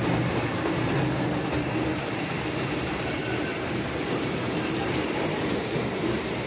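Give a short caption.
Märklin H0 model trains running on an analog layout: a steady whir of the locomotive motors and the running noise of the wheels on the metal track.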